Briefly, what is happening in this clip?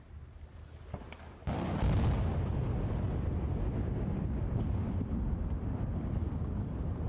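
Explosive demolition charges cutting a steel truss bridge span.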